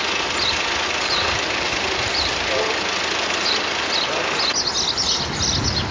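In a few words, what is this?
birds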